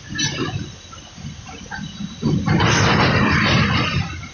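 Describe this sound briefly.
Low, steady engine rumble of an idling truck.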